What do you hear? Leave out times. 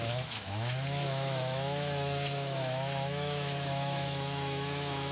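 Small two-stroke string trimmer running at working speed, its engine note wavering as the throttle is worked.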